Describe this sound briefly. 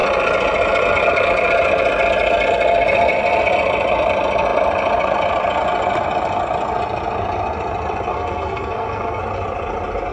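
Recorded Class 08 diesel shunter engine sound played by a 7mm model locomotive's DCC sound decoder, running steadily as the loco moves off.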